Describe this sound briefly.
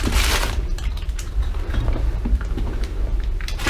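Irregular crunching and rustling of a person moving in a confined tunnel: footsteps and clothing scraping.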